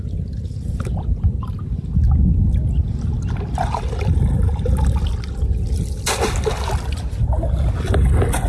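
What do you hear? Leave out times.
Hands and a net bag sloshing and splashing in shallow muddy water, with scattered small drips and several louder splashes.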